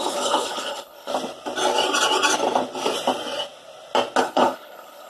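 Metal spoon stirring and scraping wet onion masala in a stainless steel pressure cooker, then about four quick, sharp knocks near the end.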